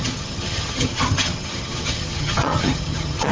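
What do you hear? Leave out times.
Irregular knocks and short scrapes of a round tool wrapped in paper towel being twisted and pushed around inside a shower valve body to clean out its bore.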